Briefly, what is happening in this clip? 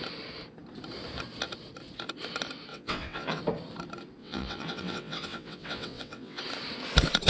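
Irregular metallic clinks, knocks and rustling of hands and tools working on a car's underside.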